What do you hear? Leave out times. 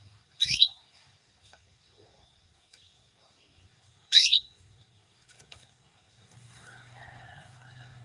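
Female canary calling.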